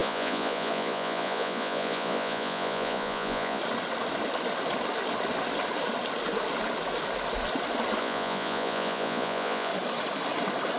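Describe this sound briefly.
Stream water running steadily.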